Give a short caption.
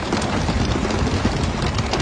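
Steady rush of sea water and spray breaking along a fishing boat's side, swelling and easing, with a scatter of small knocks throughout.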